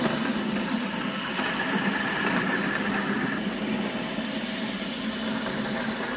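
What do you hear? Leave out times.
Floor grinding machine running steadily as it wet-grinds a marble floor with its rotating stones.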